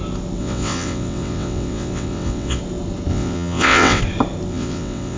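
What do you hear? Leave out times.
Kitchen knife chopping through peeled pineapple and knocking on the cutting board.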